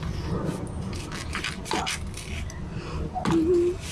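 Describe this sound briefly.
Kitchen knife cutting a longaniza sausage on a cutting board: sharp clicks of the blade meeting the board, with scraping and rubbing as the sausage is sliced and its casing is pulled off.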